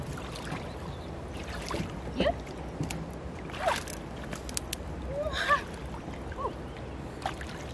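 Light splashing and sloshing of shallow river water as hands work in it, with scattered small clicks and a few short bird chirps.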